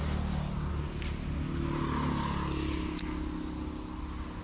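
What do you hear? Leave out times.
Road traffic passing close by.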